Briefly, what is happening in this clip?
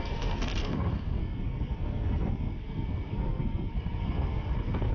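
Steady running noise of a moving vehicle.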